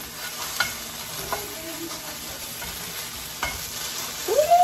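Egg with spinach and pico frying in a nonstick skillet, sizzling while a slotted spatula stirs and scrapes it around the pan, with a few light taps. Near the end a short rising tone cuts in and holds for about a second, louder than the frying.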